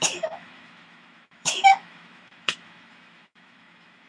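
A woman sneezing twice in a run of sneezes, the second one louder, followed by a short sharp click.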